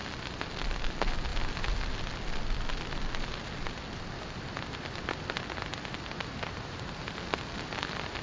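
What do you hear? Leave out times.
Heavy rain falling and pattering on surfaces, a dense hiss full of fine drop ticks.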